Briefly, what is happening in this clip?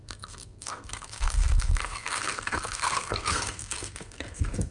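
Hands kneading and stretching glossy slime with clay and foam slime mixed in, giving sticky crackles, pops and crunches in irregular bursts.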